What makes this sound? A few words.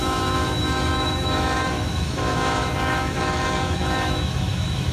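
train horn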